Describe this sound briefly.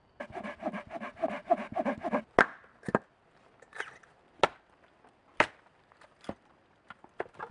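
Blade strikes splitting firewood into kindling on a wooden chopping stump.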